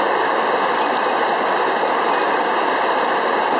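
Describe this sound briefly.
Small mountain stream running over rocks in a low cascade, a steady rush of water.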